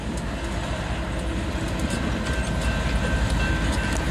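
Rail wheels of a Plasser & Theurer RM 80 UHR ballast-cleaning undercutter rolling past on the track: a steady rumble that grows slightly louder, with scattered sharp clicks and a faint high steady tone.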